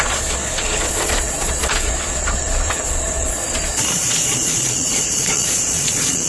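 Insects shrilling in a steady high-pitched drone, with several sharp light clicks and knocks in the first half.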